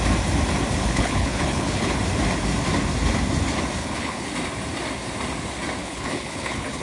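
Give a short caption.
Paddle steamer Waverley under way: a steady mechanical rumble.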